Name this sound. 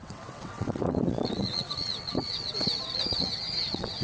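bird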